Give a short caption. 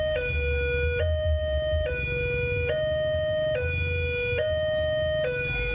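Railway level-crossing warning alarm sounding from the horn loudspeaker on the crossing pole.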